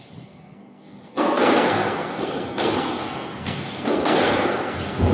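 A squash rally: a squash ball cracking off rackets and the court walls, sharp hits coming about once a second, often in quick pairs, each ringing on in the hall. The hits start about one and a half seconds in, after near-quiet.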